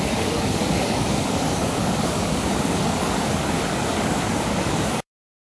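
Kaituna River rapids rushing: a steady, loud roar of white water that cuts off suddenly about five seconds in.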